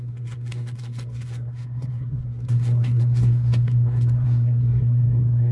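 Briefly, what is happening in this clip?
Paper banknotes rustling and flicking as a stack of bills is sorted by hand, over a steady low hum.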